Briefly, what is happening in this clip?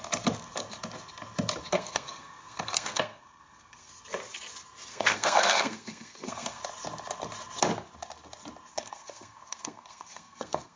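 Hard plastic pieces of a Hot Wheels Race & Rinse car wash playset clicking, clacking and knocking as they are handled and fitted together.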